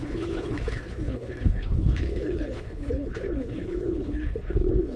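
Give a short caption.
Pigeons cooing.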